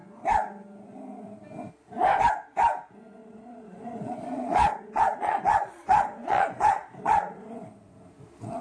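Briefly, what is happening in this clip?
Several small dogs barking in rapid bursts as they play-fight, with lower growling between the barks; the barking eases off for a moment a few times before starting up again.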